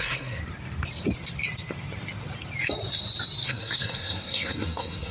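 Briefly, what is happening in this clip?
Outdoor ambience: scattered light clicks and rustles.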